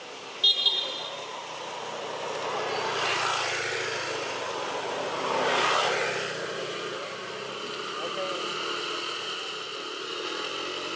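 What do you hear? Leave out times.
Outdoor background noise.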